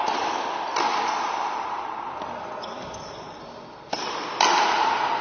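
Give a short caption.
Frontenis rally: the rubber ball is struck by rackets and smacks off the walls of a 30-metre fronton.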